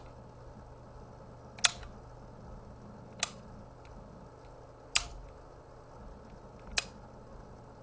Sound effects > Objects / House appliances
MACHAppl-Blue Snowball Microphone Hair Dryer, Switch, On, Off Nicholas Judy TDC
A hair dryer switching on and off.
Blue-brand, Blue-Snowball, foley, hair-dryer, off, switch